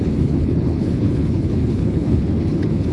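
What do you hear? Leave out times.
Airbus A320's jet engines at takeoff thrust, heard inside the cabin during the takeoff roll: a loud, steady, deep rumble that holds level throughout.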